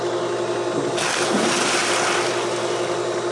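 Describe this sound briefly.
A person jumping off a diving board into a swimming pool.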